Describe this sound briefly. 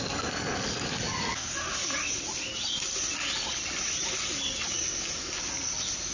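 Open fire of split bamboo and dry sticks crackling.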